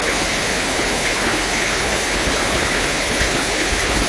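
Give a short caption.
Steady rushing of a shallow river flowing over stones.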